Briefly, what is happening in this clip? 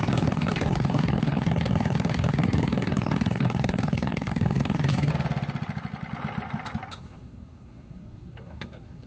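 Early-1960s Ariens Emperor 3ML6 riding mower's replacement engine running steadily.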